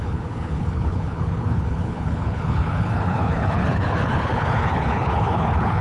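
Boeing 737-800 jet on final approach, its CFM56 engines heard as a broad rushing noise that grows steadily louder from about halfway through, over a steady low rumble.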